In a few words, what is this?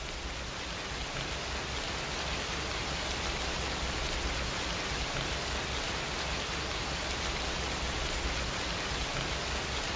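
rain ambience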